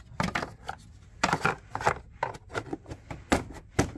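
Plastic fuse box cover being fitted back on by hand: a run of light plastic clicks and rattles, then a sharp snap about three and a half seconds in as it is pressed into place.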